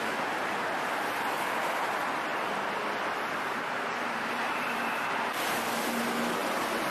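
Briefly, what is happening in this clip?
Steady hiss of rain and traffic on wet city streets, with a faint engine hum underneath.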